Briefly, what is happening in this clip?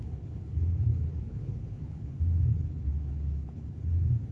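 Low, uneven rumble of wind buffeting the microphone, swelling and easing in irregular gusts.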